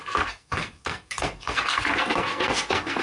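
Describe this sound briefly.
A metal spoon beating egg, milk and oil in a plastic bowl: quick, uneven clicks and scrapes of the spoon against the bowl.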